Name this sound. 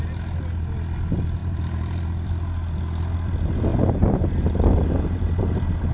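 tractor engine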